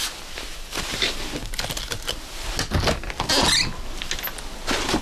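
Knit gloves being pulled on: soft fabric rustling with small scratchy clicks. About three and a half seconds in, a louder burst as a door knob is turned and the door is opened.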